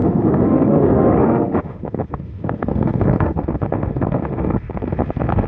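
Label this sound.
wind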